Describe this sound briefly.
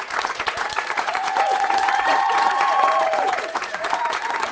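Studio audience applauding, with whoops and cheers over the clapping.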